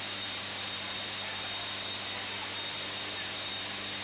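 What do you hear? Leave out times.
Steady, loud roar of a smelting furnace hall, with a low hum underneath and a thin high whine on top.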